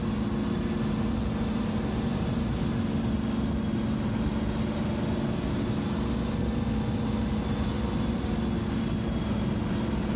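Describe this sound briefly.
Class 55 Deltic diesel locomotive's Napier Deltic two-stroke engines running steadily as the train moves, a continuous thrash with constant pitched whine and hum.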